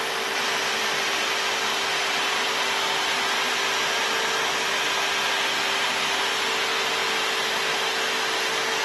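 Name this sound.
CNC router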